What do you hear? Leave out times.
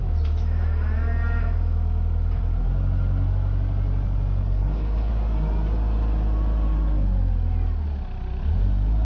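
Compact wheel loader's diesel engine running close by, its speed rising and falling as the loader lifts and carries straw bales.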